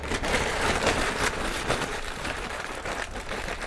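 Clear plastic bag crinkling and rustling as a hand rummages through it, with many small crackles.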